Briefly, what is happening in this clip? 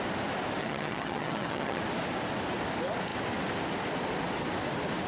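Steady, loud rushing of the Niagara River's whitewater rapids.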